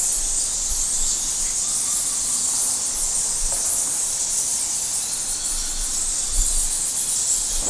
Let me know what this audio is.
Soundscapes > Nature
Bats in Lod Cave, Thailand (March 10, 2019)
Recording of bats flying and echoing inside Lod Cave, Thailand. Natural reverb, high-frequency squeaks, and cave ambiance.